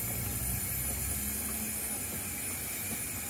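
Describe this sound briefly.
A 0 gauge model goods train (steam tank locomotive and wagons) running over the track: a low rumble of wheels that fades as the train moves away, over a steady hiss.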